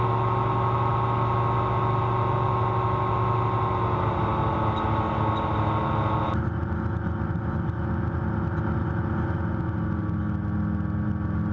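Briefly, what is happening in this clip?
Xenon gyroplane's engine and propeller running steadily in flight, a loud drone with wind noise.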